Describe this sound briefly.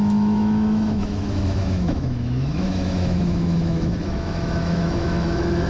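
Race-tuned Vauxhall 2.3-litre XE four-cylinder engine on individual throttle bodies, heard from inside a Toyota Starlet KP61 being driven hard on track. The engine note repeatedly climbs through the revs and drops sharply at the gear changes.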